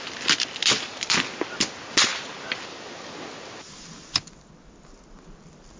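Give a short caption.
Dry dead twigs and branches snapping as they are broken by hand.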